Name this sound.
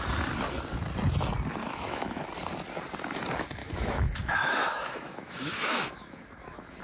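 footsteps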